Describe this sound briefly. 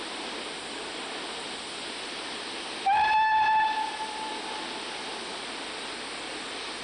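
BR Standard Class 4 tank steam locomotive hissing steam.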